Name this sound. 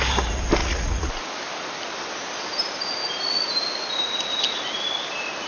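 bird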